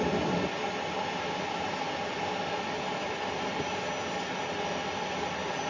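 Steady rushing noise with a faint steady hum under it, from a wok of clams cooking on a stovetop.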